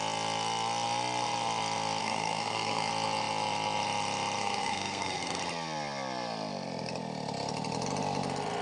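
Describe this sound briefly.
Two-stroke chainsaw with a long bar ripping lengthwise through a large trembesi log, running steadily under load.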